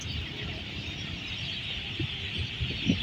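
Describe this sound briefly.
A steady, dense chorus of high chirping from the trees.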